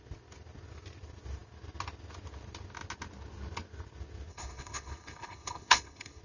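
Scattered light clicks and taps of a screwdriver and fingertips working at the plastic access cover on the underside of a Dell Inspiron 14z laptop, which is stiff to remove, with one sharper click about six seconds in, over a low steady hum.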